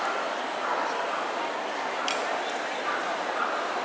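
Steady din of a busy dog-show hall: crowd chatter mixed with many dogs yipping and whining in the background. A brief sharp click cuts through about two seconds in.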